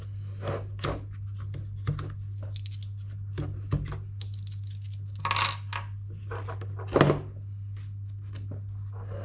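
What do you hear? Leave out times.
Cordless electric screwdriver running at a steady pitch, backing out screws from the RC buggy's front shock mounts.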